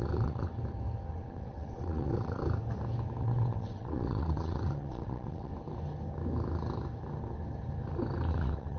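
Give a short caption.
Domestic tabby cat purring steadily close to the microphone, the low purr swelling and easing with each breath in and out.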